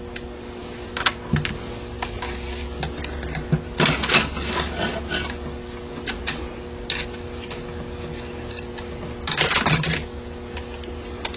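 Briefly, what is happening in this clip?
Metal hand tools and small parts of a Rochester Quadrajet carburetor clicking, scraping and rattling as the float bowl is worked on during teardown. The clicks are irregular, with a few longer rattling scrapes, over a steady low hum.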